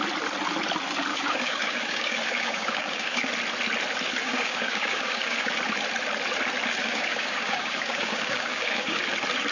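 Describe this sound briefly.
Shallow stream trickling and splashing over rocks, a steady running-water sound.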